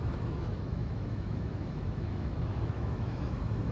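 Steady low rumble of outdoor background noise, even throughout, with no distinct events.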